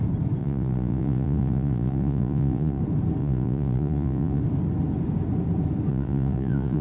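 Cabin noise of a Boeing 767 during its landing rollout: a steady, loud, low rumble from the engines and the wheels on the runway.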